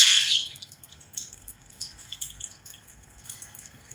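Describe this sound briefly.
Indian ringneck parakeets squawking.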